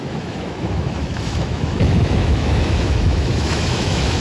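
Ocean waves surging and breaking against a rock ledge, with wind buffeting the microphone. The low rumble of the surf grows louder about a second in and stays strong.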